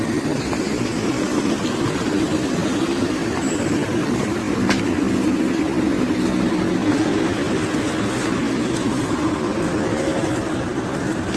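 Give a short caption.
Steady low hum of a car driving: engine and road noise with no sharp events.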